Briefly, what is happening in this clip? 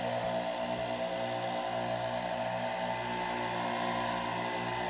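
Gas-powered Stihl backpack leaf blower running steadily at working speed, its engine note mixed with the rush of air from the blower tube.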